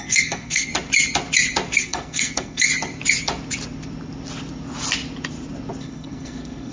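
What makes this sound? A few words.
torch sleeve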